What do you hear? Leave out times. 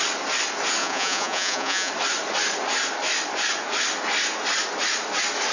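A small wooden-backed brush scrubbing back and forth over a stained shirt, scrubbing the stain out.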